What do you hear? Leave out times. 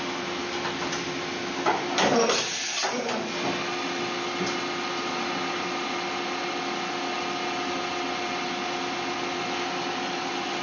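Mori Seiki NVX5100 CNC vertical machining center running under power.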